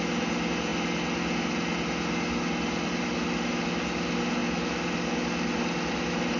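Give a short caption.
CNC milling machine running steadily with its spindle turning a small workpiece, the mill working as a lathe: an even hum made of several constant tones that does not change in level.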